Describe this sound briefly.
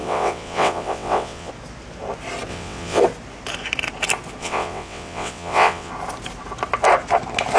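Small plastic and metal parts of a Dellorto carburettor's electric automatic choke handled and fitted together by hand.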